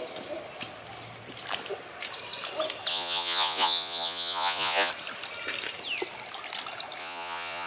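Birds singing around a pond: many quick, high chirps that sweep downward, busiest in the middle, over a steady thin high whine, with a fast, even trill of high ticks in the second half.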